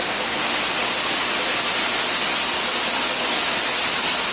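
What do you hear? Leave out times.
Syringe assembly machinery running.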